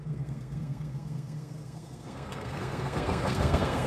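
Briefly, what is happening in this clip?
1961 Chevrolet Bel Air's engine running.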